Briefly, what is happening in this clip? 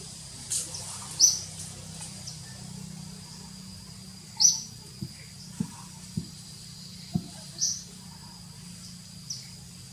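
A small bird chirping: about a dozen short, high chirps at irregular intervals, sometimes two in quick succession, over a steady low rumble, with a few sharp clicks between them.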